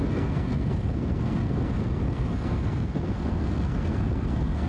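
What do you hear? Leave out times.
Yamaha R15 V4's 155 cc single-cylinder engine under hard acceleration.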